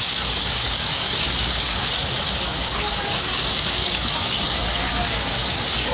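Flour-coated salmon pieces frying in bubbling oil in a wok: a steady sizzle.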